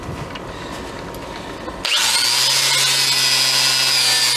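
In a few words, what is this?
angle grinder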